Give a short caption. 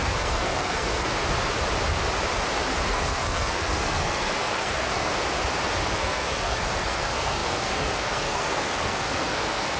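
Wind buffeting an outdoor camcorder microphone.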